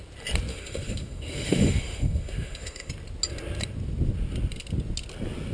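Climbing hardware clinking and rattling, with carabiners and quickdraws knocking together in irregular clicks and a few bright metallic ticks, mixed with the rustle and scrape of a climber's movement on rock. Heard close through a helmet camera, with heavy low handling rumble.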